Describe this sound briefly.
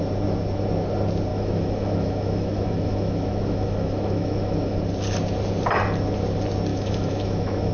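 Steady low hum with a faint high whine.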